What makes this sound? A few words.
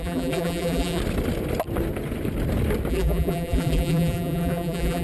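mountain bike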